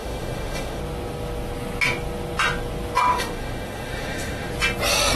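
Wooden chopsticks ticking against a tin-lined copper tamagoyaki pan three times, sharp clicks about half a second apart with a brief ring, then a short rustle near the end as oil-soaked kitchen paper is wiped across the pan. A faint steady hum runs underneath.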